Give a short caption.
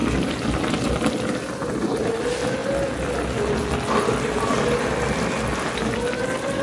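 Chicken pieces bubbling in their own juices and fat in an aluminium pot on the stove, a steady boiling noise with fine crackling.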